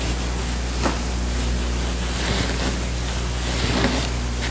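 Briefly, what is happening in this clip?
Hands working moss upholstery padding over a burlap-covered seat deck: a soft, irregular rustling and scratching of the fibres.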